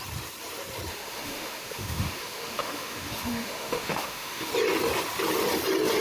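Dry twigs and brushwood being handled and broken for a wood-fired clay stove: rustling, scraping and snapping, faint at first and louder and more frequent from about five seconds in.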